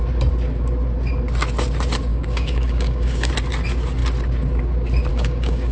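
Paper banknotes and clear plastic binder pockets rustling as they are handled, with many small flicks and clicks, over a steady low hum.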